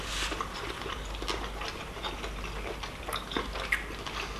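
People quietly chewing mouthfuls of fresh homemade pasta, with a few small clicks, most of them a little past the middle.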